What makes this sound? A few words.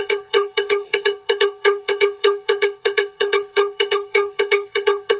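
percussion loop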